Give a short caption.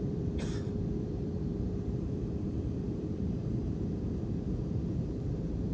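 Steady cabin noise of an Airbus A320-family jet airliner in flight.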